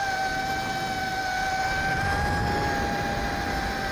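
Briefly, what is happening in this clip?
Mini quadcopter's motors and propellers whining steadily, heard from its onboard camera, the pitch wavering slightly as the throttle changes. A few brief low rumbles come and go.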